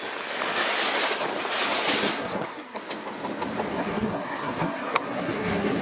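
Train rolling past on the rails, wheels clacking over rail joints, with a single sharp click about four and a half seconds in.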